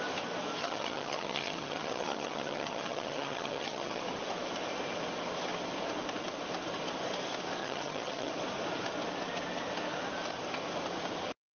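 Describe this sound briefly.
Steady rushing noise with a low hum, typical of a busy street-food stall.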